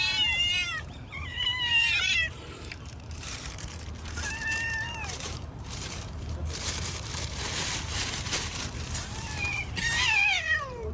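Hungry stray cats meowing impatiently for food: four meows, the first with a quavering pitch and the last, near the end, a longer call that falls in pitch. Between the meows a plastic bag of food rustles.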